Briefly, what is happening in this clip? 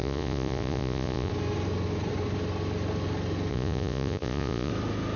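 Auto-rickshaw's small engine running steadily as it drives along at speed, with road and wind noise, heard from inside the open passenger cabin.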